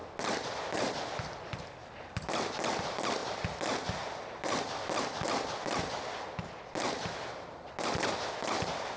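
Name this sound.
fireworks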